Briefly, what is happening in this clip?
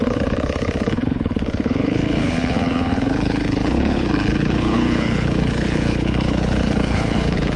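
Dirt bike engine running while riding a trail, its pitch rising and falling with the throttle.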